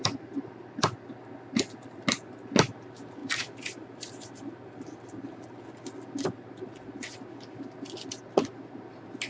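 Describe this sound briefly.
Trading cards handled and sorted by hand: scattered light clicks, taps and scratchy slides of cards against each other and the table, with one sharper tap late on.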